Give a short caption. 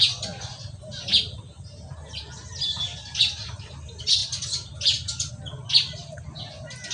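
A small songbird, the kind called pipit in the Philippines, singing in the treetops.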